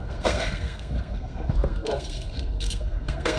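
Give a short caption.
Mixed pigeon grain scooped from a plastic tub with a plastic scoop and poured into a metal feeding trough: irregular rattles and sharp clicks as the dry corn and peas land on the metal and scrape in the tub.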